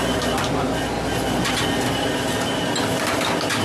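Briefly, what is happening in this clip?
Brewed tea poured in a stream from a steel pitcher through a strainer into a large steel pot of milk, with short sharp clinks of steel utensils several times over a steady rushing background.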